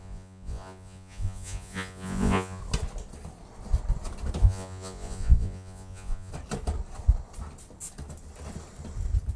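Puppies playing in and around a small wooden doghouse: irregular knocks, scrapes and paw scuffles on the wood and paving, with an occasional small dog sound.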